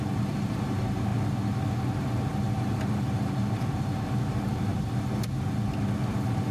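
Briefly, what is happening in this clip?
Combine harvester's diesel engine idling steadily.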